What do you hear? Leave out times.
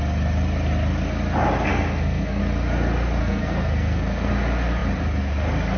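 Daewoo G25E-3 forklift engine running steadily at a low idle while the forklift holds and positions a tractor tire.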